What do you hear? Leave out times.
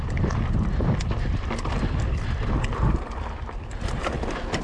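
Wind buffeting the action camera's microphone and the mountain bike rattling over rough dirt singletrack at speed, a dense low rushing noise.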